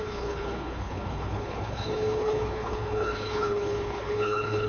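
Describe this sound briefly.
Street traffic: a vehicle engine running steadily under a few long held tones.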